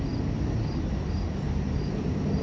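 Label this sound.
crickets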